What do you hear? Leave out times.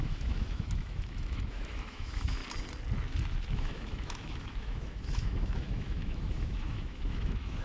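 Wind buffeting an action camera's microphone on a mountain bike riding fast down a dirt singletrack, a constant low rumble. A few brief high rattles from the bike come through over bumps.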